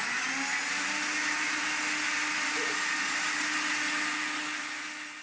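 Countertop jug blender blending milk, ice cream and cookies into a milkshake: the motor starts suddenly, its pitch rising as it comes up to speed, runs steadily, then cuts off just before the end.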